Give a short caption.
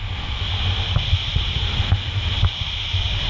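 Wind buffeting the camera's microphone during a parachute descent.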